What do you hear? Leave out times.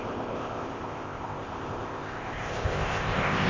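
River in spate: fast brown floodwater rushing and churning, a steady roar of water.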